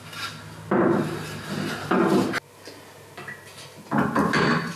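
Handling noise from a long metal strap: two knocking, scraping bursts in the first half, the second cut off abruptly. Near the end comes a quick cluster of clanks as the strap is set against a bench vise and the vise handle is worked.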